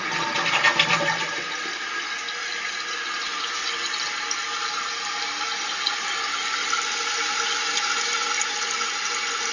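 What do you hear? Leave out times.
Toilet flushing.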